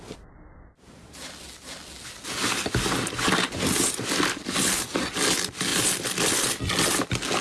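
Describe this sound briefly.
Slime being pressed and squished by hand, giving dense crackling and popping clicks, in a few separate takes broken by two short silences.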